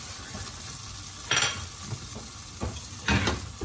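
Butter and garlic salt sizzling faintly in a skillet over a gas burner, with a spoon clacking against the pan twice, the louder knock near the end as stirring begins.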